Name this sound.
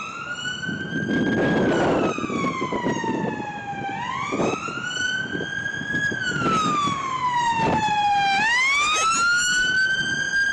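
police siren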